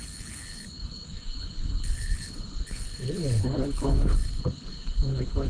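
Insects chirring from the riverbank: a steady high-pitched chorus, with a louder, hissier layer that comes and goes several times. Quiet voices talk briefly in the middle and near the end.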